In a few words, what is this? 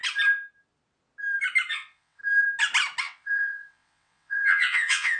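parrot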